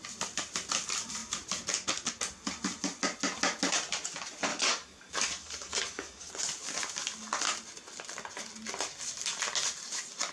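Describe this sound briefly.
Metal whisk clinking and scraping against a glass bowl in quick runs of clicks as whipped-cream powder is mixed into milk.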